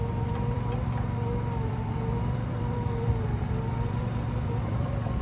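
A motor running steadily: a low drone with a faint whine that wavers slowly up and down in pitch.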